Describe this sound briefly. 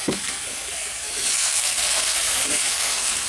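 A single sharp knock.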